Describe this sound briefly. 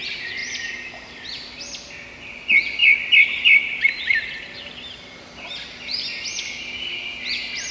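Birds chirping.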